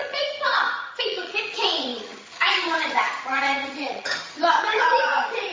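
High-pitched children's voices exclaiming and chattering without clear words, with light clinking and crinkling of handled packaging underneath.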